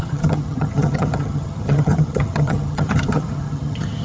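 Computer keyboard typing: a quick run of keystroke clicks, busiest through the middle and thinning out near the end.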